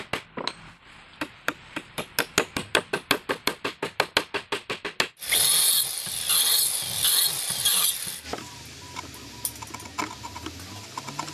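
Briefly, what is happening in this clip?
A few sharp taps of a chisel on wood.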